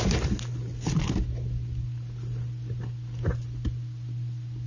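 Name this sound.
guinea pig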